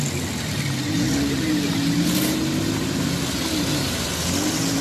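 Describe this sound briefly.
Engines of modified off-road 4x4s driving slowly past one after another, the revs rising and falling.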